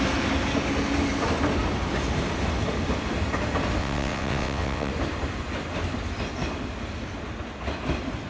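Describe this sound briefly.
JNR 189-series electric train passing close by the platform. Its wheels clack over the rail joints under a steady rumble.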